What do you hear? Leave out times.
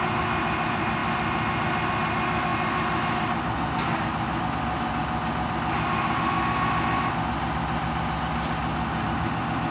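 Ford crane truck's engine running steadily to drive its National boom crane, with a higher whine that comes in and drops away several times as the crane controls are worked.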